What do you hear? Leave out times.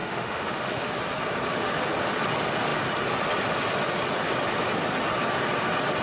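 Steady hiss of a pot simmering on a gas stove, growing slowly louder.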